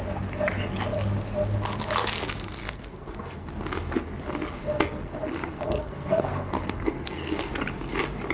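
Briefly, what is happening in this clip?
Close-miked chewing and biting of a bread-roll sandwich with chicken sausage and green pepper: steady wet mouth sounds and clicks, with a few sharper crunchy bites now and then.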